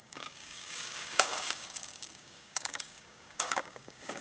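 A spoon scraping and tapping powder into a portable blender bottle, then the bottle's screw-on top being twisted on by hand: a few light scrapes, clicks and taps.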